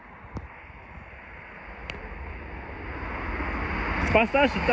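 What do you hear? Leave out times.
A TGV high-speed train passing straight through the station at speed.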